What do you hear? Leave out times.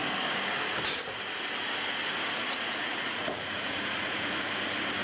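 Corn stalk silage baler running steadily, a dense mechanical noise from its rollers and drive as chopped stalks feed into the baling chamber.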